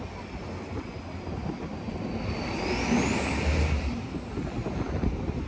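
Open-top double-decker tour bus driving along a city street, heard from its upper deck as steady road and engine noise. A thin high whine slides down in pitch, sweeps up sharply about two and a half seconds in, then falls again. The rumble and hiss swell briefly at the same time.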